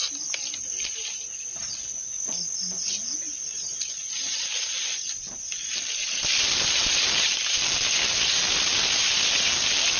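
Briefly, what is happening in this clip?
A steady high-pitched insect chorus.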